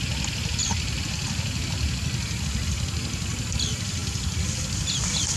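Wind rumbling on the microphone in an open grassy field, with scattered short high chirps of small birds, a cluster of them near the end.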